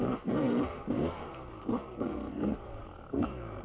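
Dirt bike engine revved up and down again and again, the throttle opened and shut every half second or so, its pitch rising and falling with each burst.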